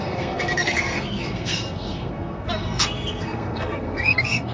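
Rainbow lorikeets giving short, high chirping calls at close range as they feed from a nectar cup, with a quick cluster of calls near the end.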